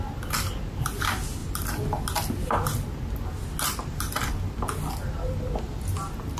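Plastic fork tapping and scraping on a plate, with chewing: a scatter of faint irregular clicks, the sharpest about two and a half seconds in.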